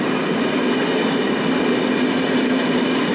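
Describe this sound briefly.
An ÖBB railjet electric train moves slowly through the station, its wheels squealing in steady tones over a running noise.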